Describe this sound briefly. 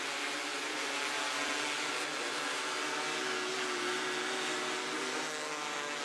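270cc micro sprint cars racing on a dirt oval, their engines whining up and down in pitch as they power through the turns and down the straights, several engines overlapping.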